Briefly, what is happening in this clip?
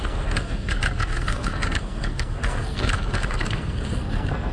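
Bicycle riding over a rough, rutted dirt track: heavy wind buffeting on the microphone over tyre rumble, with constant rattles and jolts from the bumpy surface.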